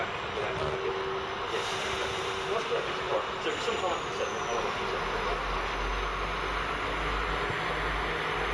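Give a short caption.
Class 172 Turbostar diesel multiple unit running slowly along the platform past the listener: a steady diesel engine and wheel noise.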